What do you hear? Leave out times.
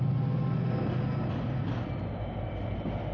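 Class 68 diesel locomotive 68013, with Class 57 57301 coupled behind, pulling out and passing close by under power.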